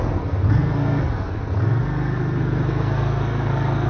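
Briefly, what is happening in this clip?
Snowmobile engine revving as the machine pulls away.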